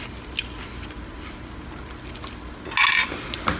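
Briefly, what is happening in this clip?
Close mouth sounds of chewing, and of sipping through the straw of a plastic tumbler. Faint small clicks.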